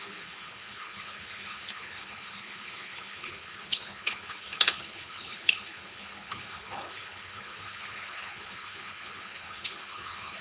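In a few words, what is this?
blender cup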